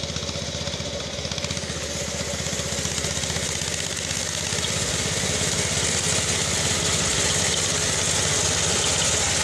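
Engine of a motorized rice reaper-binder running steadily, growing gradually louder, with a brighter hiss building in the second half.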